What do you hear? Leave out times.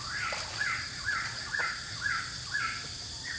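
Birds chirping over and over, with a steady high-pitched insect drone behind them.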